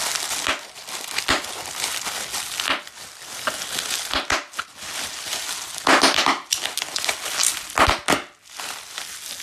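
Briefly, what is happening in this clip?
Clear plastic bubble wrap being crumpled and pressed by hand, crinkling in stretches with short pauses, with sharp pops of bubbles bursting.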